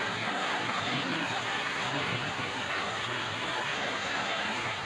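Heavy rain falling, a steady, even hiss with no distinct drops or knocks.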